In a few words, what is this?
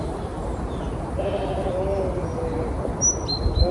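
sheep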